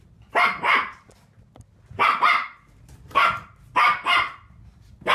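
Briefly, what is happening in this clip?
Finnish Lapphund puppy barking, about nine sharp, high puppy barks, mostly in quick pairs.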